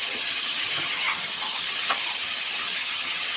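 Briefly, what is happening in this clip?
Mixed vegetables sizzling in hot coconut oil in a pressure cooker, a steady hiss, while a slotted steel spatula stirs them, its edge scraping and clicking against the pan now and then.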